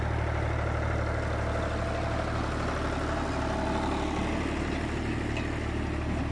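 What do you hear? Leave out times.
Ghazi tractor's diesel engine running steadily under load, pulling a tillage harrow through hard, wet ground.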